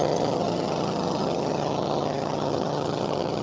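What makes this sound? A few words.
lawn mower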